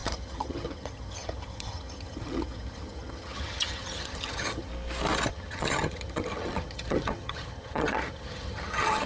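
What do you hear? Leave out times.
Thick freezer frost being scraped and crunched in irregular crunches and scrapes.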